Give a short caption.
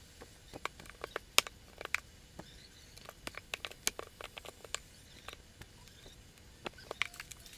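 Irregular small clicks, taps and light scratches of hands handling folded cloth napkins and a woven paper-rope basket.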